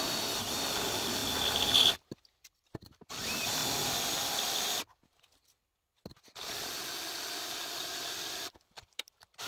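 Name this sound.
drill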